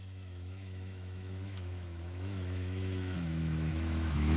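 Motorcycle engine running as the bike approaches, growing steadily louder, with a couple of brief throttle changes. Near the end it passes close by at its loudest and its pitch drops.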